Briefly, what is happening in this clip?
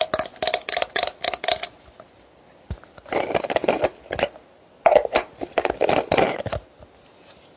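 Long fingernails tapping rapidly on a green plastic cosmetic toner bottle, in quick runs of clicks with short pauses between them, each run carrying the bottle's hollow ring.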